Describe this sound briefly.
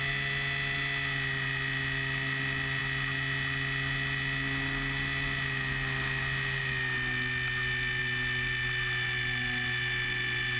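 Electric motor and propeller of a Multiplex FunCub radio-controlled model plane, heard from a wing-mounted camera at high throttle through takeoff and climb.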